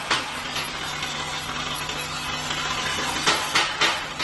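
Vibratory bowl feeder running: a steady hum from its vibrator drive under a constant rattle of screws shaking along the stainless steel track. Several sharp clicks near the start and again a cluster about three and a half to four seconds in.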